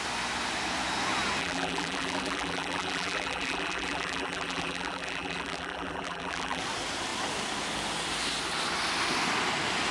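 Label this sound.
floodwater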